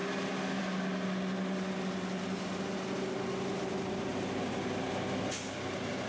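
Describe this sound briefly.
John Deere self-propelled forage harvesters running under load while chopping corn, a steady heavy engine drone mixed with the noise of the cutting head, and a silage truck's engine alongside.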